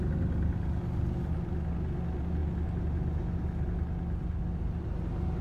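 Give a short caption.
Scania K280UB Citywide LE bus's diesel engine heard from inside the cabin, running with a steady low hum.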